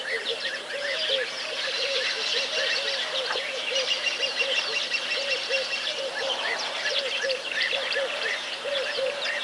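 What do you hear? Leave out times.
Continuous outdoor chorus of many birds chirping and calling at once, dense and unbroken, with a steady wavering lower call running beneath it.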